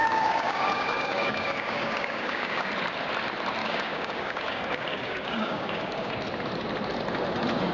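Audience applauding steadily, with a voice calling out over the clapping near the start.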